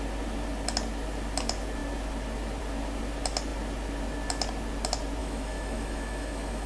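Computer mouse button clicking about six times at uneven intervals, each click a quick pair of ticks, over a faint steady hum.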